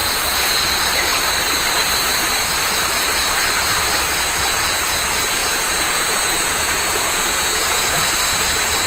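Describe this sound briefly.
Night insects chirring steadily in several high, unbroken trills; one trill pulses and drops out now and then.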